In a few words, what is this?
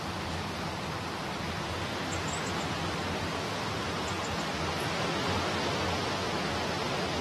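surf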